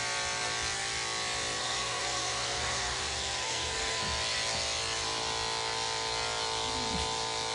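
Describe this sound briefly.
Corded electric dog grooming clippers fitted with a #7 blade running steadily, a constant buzzing hum, as they shave through a Lhasa Apso's coat.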